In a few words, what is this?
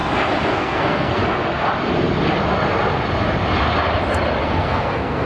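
jet aircraft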